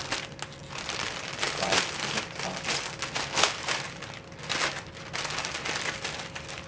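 Sheet of cellophane crinkling as it is lifted and gathered up around a bottle, in irregular crackles.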